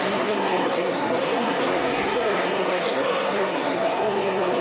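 Saeco Lirika espresso machine running its start-up rinse: its vibration pump hums steadily at one unchanging pitch, pushing the cleaning water through the coffee spout, with a few faint ticks.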